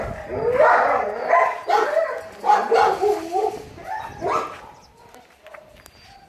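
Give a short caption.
A dog barking over and over in long rapid bouts, with short pauses in between.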